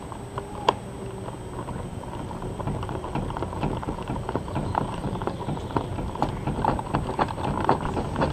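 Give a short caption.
Hand crank winding the spring motor of a 1920 English miniature gramophone.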